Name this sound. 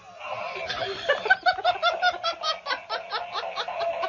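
laughter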